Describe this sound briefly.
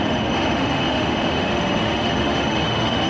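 Diesel locomotive running as it creeps into the platform: a steady engine rumble with a constant high whine over it.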